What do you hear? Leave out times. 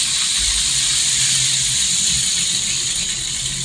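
Rainstick being tipped, its fill trickling down inside as a steady high hiss like falling rain.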